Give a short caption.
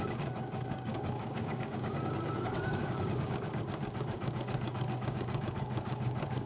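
Brother BP1530L embroidery machine stitching a design: a rapid, steady run of needle strokes with a whining tone that steps up and down in pitch a few times.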